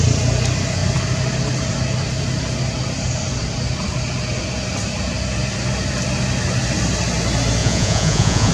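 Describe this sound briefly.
Steady low rumble of road traffic, swelling and easing as vehicles pass, with faint voices.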